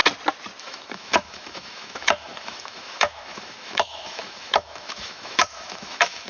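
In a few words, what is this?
wood knocking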